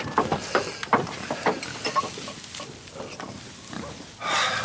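Straw rustling and crackling as someone shifts in a heap of hay, with a pig grunting near the end.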